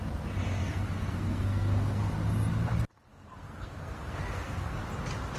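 Outdoor ambience with wind rumbling on the microphone and a low steady hum, which cuts off abruptly about two and a half seconds in at an edit and fades back up, followed by faint rapid clicking.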